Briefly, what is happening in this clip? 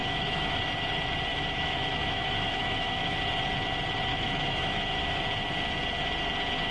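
CW6163B conventional lathe running steadily while turning a steel bar, a machine hum with several steady whining tones from its gearing.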